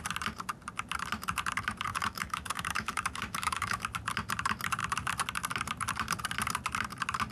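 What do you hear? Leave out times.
Fast touch-typing at about 100 words a minute on an LTC NB981 Nimbleback mechanical keyboard with red linear switches and two-layer foam: a dense, continuous run of keystrokes.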